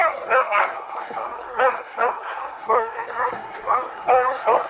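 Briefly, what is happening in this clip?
Dogs barking over and over, with sharp barks coming irregularly throughout and higher yelps mixed in.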